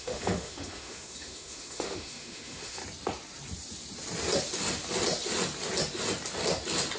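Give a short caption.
Small hand-pulled cord food chopper chopping cilantro. A few clicks as its lid is fitted come first.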